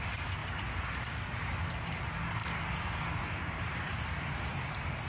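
Steady low background hum with faint, scattered metallic clicks as the parts of a homemade circle-cutting attachment on an acetylene cutting torch are handled and its bolt is turned by hand; a sharper click comes near the end.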